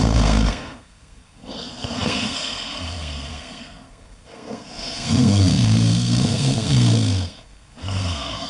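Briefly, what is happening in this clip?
A person snoring.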